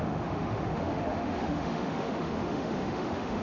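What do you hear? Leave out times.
Tosaden streetcar running on its rails.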